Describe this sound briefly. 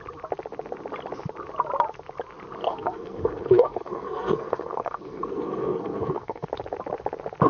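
Muffled underwater sound picked up by a camera in a waterproof housing: irregular rushing and gurgling water over a steady low hum, with a few louder low thumps.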